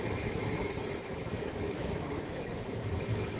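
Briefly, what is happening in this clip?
Electric tram passing at close range: a steady low rumble of wheels on rails with a faint, even whine from its motors above it.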